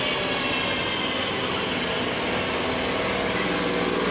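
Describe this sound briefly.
Class 323 electric multiple unit drawing into the platform and slowing to a stop.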